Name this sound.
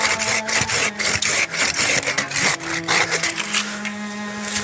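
hand saw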